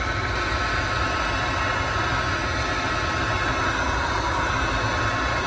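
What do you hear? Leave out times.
A motor running steadily with a high hum over an even whir.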